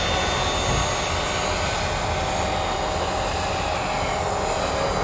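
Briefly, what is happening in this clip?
Electric 450-size radio-controlled helicopter in a Hughes 500 scale body flying: a steady whine from its motor and drive gears over the rotor blade noise.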